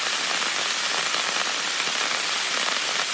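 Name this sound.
rain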